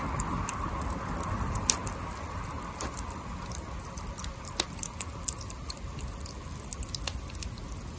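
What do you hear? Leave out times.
Wood bonfire burned down to embers, crackling with faint, irregular pops and snaps, a few sharper than the rest.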